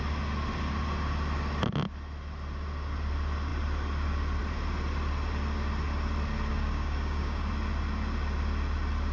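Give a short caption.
Cessna 152's four-cylinder Lycoming engine and propeller in cruise flight, a loud, steady drone with a strong low hum.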